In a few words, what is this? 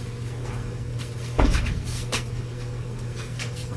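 knocks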